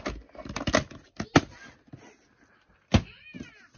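Plastic VHS clamshell case and cassette being handled and opened: a run of sharp clicks and knocks, the loudest about one and a half and three seconds in. Just after three seconds comes a short high call that rises and falls.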